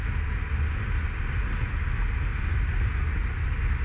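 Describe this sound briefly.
Motorcycle cruising at a steady speed, its engine and road noise under a heavy, steady wind rumble on the microphone.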